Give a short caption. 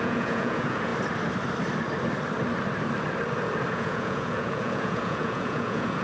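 Motorcycle running steadily at a cruise, with engine drone mixed with wind and tyre noise on the bike-mounted microphone.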